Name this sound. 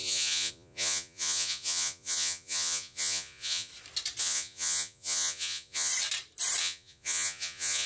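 spray can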